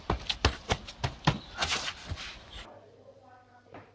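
Quick footsteps on stone paving, about four steps a second, stopping about two and a half seconds in.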